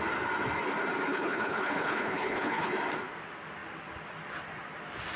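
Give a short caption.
Hand-held hair dryer running.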